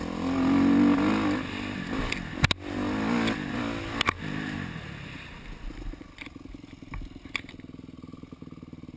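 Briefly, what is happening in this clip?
Dirt bike engine under riding load, revving up and falling back in repeated throttle bursts with quieter stretches at lower revs, along with clatter and knocks from the bike over rough ground.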